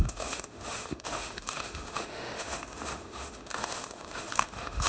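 A silicone spatula stirring a dry crumble topping of oats, pistachios and dried fruit in a stainless steel mixing bowl: a continuous crunchy scraping and rustling, with a low bump at the start and another near the end.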